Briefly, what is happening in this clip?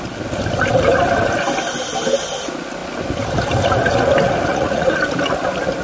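Scuba diver breathing through a regulator underwater.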